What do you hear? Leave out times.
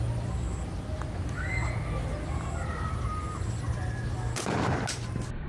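Slingshot shot.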